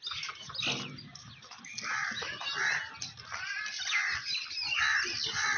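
Crows cawing: a run of short, repeated caws that starts about one and a half seconds in.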